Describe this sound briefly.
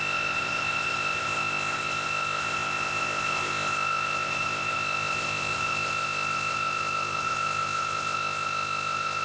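Electric motor and generator test bench running steadily at speed: a continuous electric whine with two steady high tones over a broad mechanical hum.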